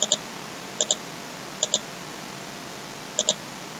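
Computer mouse button clicked four times, each click a quick press-and-release pair, spread unevenly over about three seconds.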